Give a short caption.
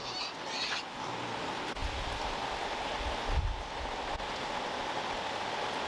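A steady rushing background noise, with scattered clinks and knocks as the cooked duck is stirred in the wok and spooned onto rice.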